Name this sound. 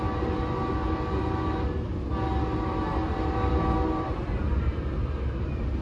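train horn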